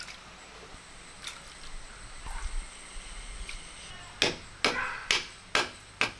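Sago pearls poured by hand into water in a clay pot, pattering and splashing, then a quick run of about six sharp clatters and splashes near the end as the pot of sago and water is handled.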